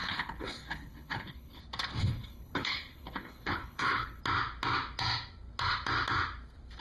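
A screwdriver prying a metal bolt-hole sleeve out of an intake manifold: sharp clicks and taps in short runs, with scraping between them.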